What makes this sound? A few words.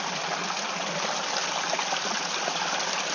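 stream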